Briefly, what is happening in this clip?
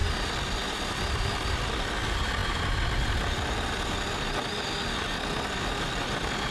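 Cordless electric chainsaw running under load as it makes the back cut of a felling cut in a dead oak, a steady whine.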